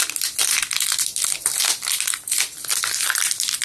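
Thin clear plastic packaging bag crinkling and crackling in the fingers as it is worked open, a quick irregular run of small crackles.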